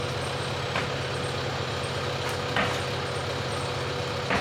Soundscapes > Other
Hand-fed wood chipper start-up and chipping
Crew from Malamute Tree Services starts up a Bandit Intimidator 12XP hand-fed towable wood chipper and begins to feed it branches from a May tree at a residence in the Riverdale neighbourhood of Whitehorse, Yukon. The sound of a nail gun a block away is audible during the start-up. Chipper sound fades out at end. Recorded on handheld Zoom H2n in stereo on August 26, 2025.